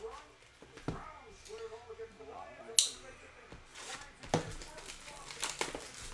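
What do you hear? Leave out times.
A shrink-wrapped cardboard trading-card box being unwrapped and opened: plastic wrap crinkling and tearing, with irregular sharp clicks and taps from the cardboard being handled.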